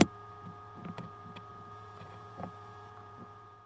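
Steady electrical mains hum with several faint steady whining tones above it, broken by one sharp click about a quarter second in and a few fainter clicks and knocks; it fades out at the end.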